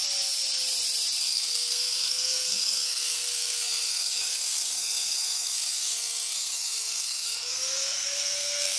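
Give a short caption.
Handheld electric grinder running continuously as it grinds down a Holstein steer's hoof, its whine dipping and rising in pitch as the load changes.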